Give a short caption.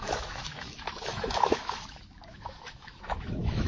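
Hooked snook thrashing at the surface.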